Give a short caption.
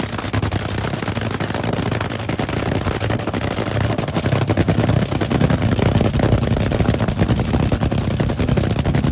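A dragster's engine idling through open exhaust headers, with a fast, continuous staccato crackle.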